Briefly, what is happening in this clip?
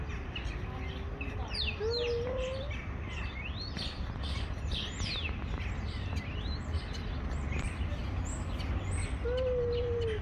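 Two tomcats in a standoff, trading low, drawn-out yowls: about five separate moans that rise and fall in pitch.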